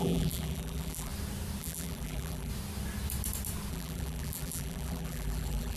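About a dozen sharp clicks of a computer mouse and keyboard, several in quick pairs, over a steady low hum.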